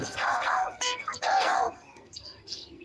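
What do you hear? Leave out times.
House crows cawing: a string of harsh caws from several birds, some overlapping.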